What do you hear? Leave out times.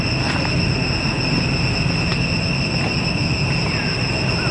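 Steady, high-pitched drone of insects singing in chorus, an unbroken two-tone hum, over a low background rumble, with a few faint clicks.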